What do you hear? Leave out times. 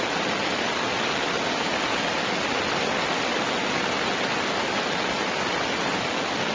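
Heavy rain falling steadily, a dense, even hiss that stays at the same level throughout.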